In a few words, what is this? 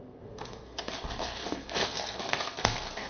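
foil wrapper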